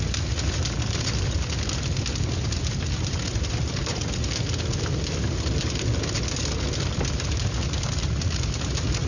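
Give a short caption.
Wood fire burning: a steady low rumble of flames under dense, irregular crackling and spitting of burning logs.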